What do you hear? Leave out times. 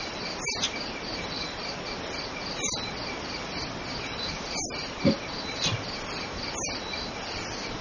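Insects calling.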